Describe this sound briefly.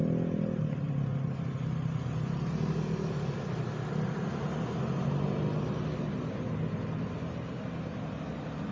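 Road traffic taking a bend: engines of cars, a van and motorcycles rising and fading as each one goes by.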